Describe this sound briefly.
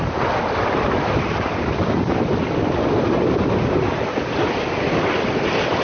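Wind buffeting the microphone over choppy sea washing and splashing against a sailing yacht under way.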